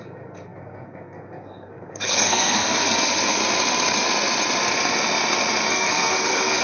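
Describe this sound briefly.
Mini USB rechargeable electric chopper with a three-blade stainless steel blade chopping tomatoes into pulp.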